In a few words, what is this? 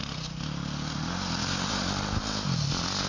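dirt bike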